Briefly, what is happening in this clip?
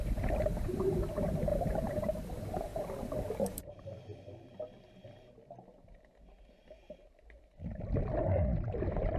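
Scuba diver breathing through a regulator underwater: loud burbling exhaled bubbles that alternate with quieter inhales hissing through the demand valve, about three breaths.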